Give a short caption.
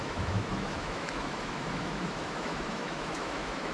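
River water flowing steadily over a riffle, an even rushing hiss.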